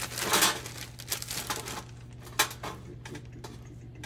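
Frozen pizza rolls tumbling out of a crinkling plastic bag and clicking against a metal baking sheet as they are spread out by hand, in irregular rustles and short sharp clicks. A steady low hum runs underneath.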